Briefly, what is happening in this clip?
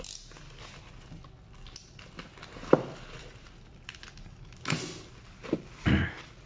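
Plastic bubble-wrap mailer being cut and pulled open by hand: crinkling and tape tearing in short bursts.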